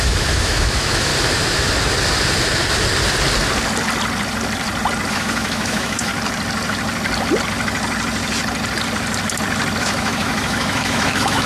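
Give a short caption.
Motorboat running under way, with wind buffeting the microphone and water rushing past.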